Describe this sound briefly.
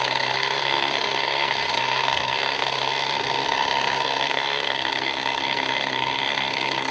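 Small model-aircraft engines running at high revs with a steady buzz.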